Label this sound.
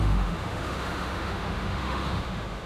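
engine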